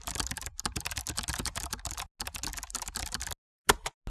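Computer keyboard typing: a fast, dense run of keystroke clicks with two short breaks, stopping shortly before the end, followed by a single last click.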